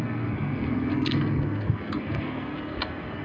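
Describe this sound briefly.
A metal fork clicking and scraping a few times against a paper noodle cup and a siomai tray, with eating sounds, over a steady low rumble.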